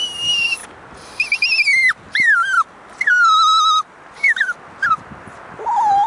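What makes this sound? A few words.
dog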